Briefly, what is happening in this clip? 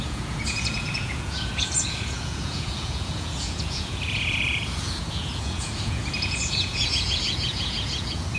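Several small songbirds calling and chirping.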